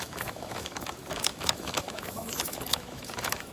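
Irregular sharp clicks and taps, a few of them louder near the middle, from footsteps on a hard floor and the phone and drink being handled, over faint background voices.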